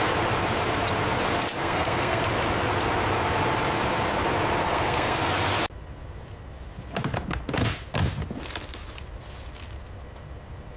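Steady factory machinery noise that cuts off abruptly, followed by a quick cluster of sharp clicks and thunks, two of them loudest: the latches of a hard plastic equipment case snapping open and its lid being lifted.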